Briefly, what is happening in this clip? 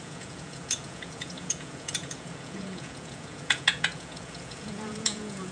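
Egg-and-anchovy patties frying in oil in a pan with a steady sizzle. A utensil clinks against a ceramic bowl in irregular sharp taps.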